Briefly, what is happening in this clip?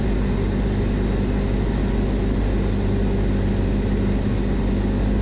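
Single-engine light aircraft's piston engine and propeller droning steadily in cruise, heard from inside the cockpit.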